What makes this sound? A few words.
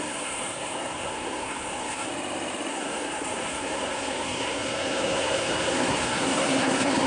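train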